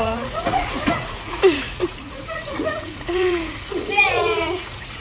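Pool water splashing and sloshing as swimmers move through it, under short calls from children's and a woman's voices. A drawn-out, falling 'wow' trails off in the first half-second.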